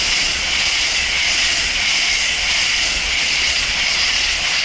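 LNER Azuma high-speed electric train passing through the station at speed. Its wheels on the rails and the air it pushes make a loud, steady rush over a low rumble, swelling slightly as the carriages go by.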